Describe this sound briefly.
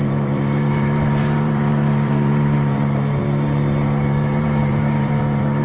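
Outboard motor of a wooden boat running steadily at cruising speed, its pitch unchanging, with water rushing along the hull.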